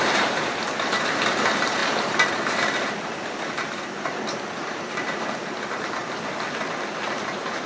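Heavy rain falling steadily, a continuous hiss with scattered drips and taps, easing a little about three seconds in.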